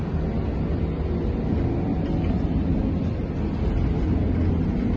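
Inside a Trolza-5275.06 Optima trolleybus on the move: a steady low rumble of tyres and body noise with a faint hum from the drive.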